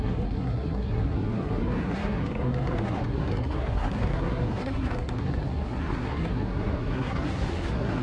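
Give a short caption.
Heavy wind buffeting the microphone of a moving motorbike, a steady loud rumble with the bike's running noise buried under it.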